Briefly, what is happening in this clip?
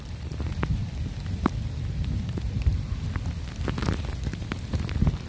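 Scattered sharp clicks and crackles at irregular spacing.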